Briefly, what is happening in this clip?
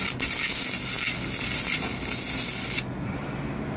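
Electric arc welding on square steel tubing: a loud, steady crackling hiss in three runs.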